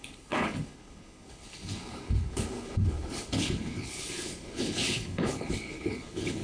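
A cat pawing at a cabinet door and its handle, knocking against it: a sharp click about half a second in, two low thumps around the middle, then scattered lighter knocks and taps.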